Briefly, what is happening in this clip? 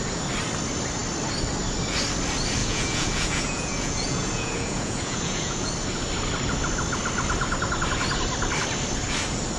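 Insects chirping in a steady, high-pitched pulsing drone.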